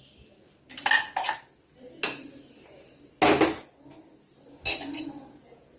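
A spoon knocking and scraping against a nonstick frying pan while stirring milk: about five sharp clinks, the loudest about three and a half seconds in.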